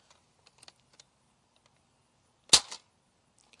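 Adventure Force Nexus Pro spring-plunger dart blaster fired with its barrel partly plugged to test the breech seal: one sharp snap about three quarters of the way through. A few faint handling clicks come before it.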